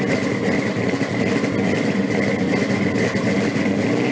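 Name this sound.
car engine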